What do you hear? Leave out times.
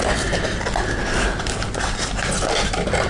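Handling noise from a radiosonde's polystyrene foam casing and its foil-wrapped battery pack being pulled apart by hand: quiet rubbing and crinkling with a few sharp clicks.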